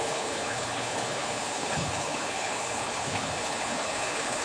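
Tormach RapidTurn CNC lathe running an automatic turning cycle: a steady rushing hiss, with a faint low hum that comes and goes twice.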